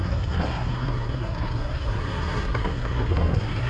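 Low, steady rumble of a motor vehicle engine running.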